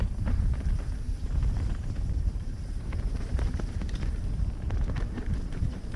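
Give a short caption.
Wind rumbling over a helmet-mounted GoPro's microphone as a mountain bike rolls down a trail, with scattered clicks and rattles from the bike over rough ground.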